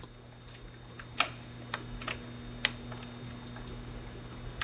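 Scattered light plastic clicks and taps, about seven in all and irregularly spaced, as wiring connectors are handled and fitted onto a bracket, over a steady low hum.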